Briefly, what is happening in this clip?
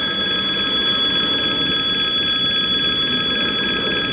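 Railway level-crossing warning bell ringing continuously with a steady metallic tone, over the low rumble of freight container wagons rolling slowly past.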